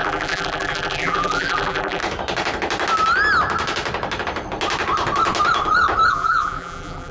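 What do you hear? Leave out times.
A small metal trowel scraping over sand in quick strokes, heard as runs of rapid scratchy clicks in several spells. Over it, birds call with repeated rising-and-falling whistles and short quick trills.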